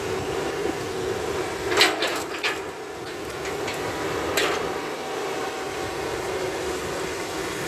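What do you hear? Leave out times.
Hitachi crawler excavator's diesel engine running steadily as it digs into a dirt bank, with several sharp knocks from the bucket and its linkage.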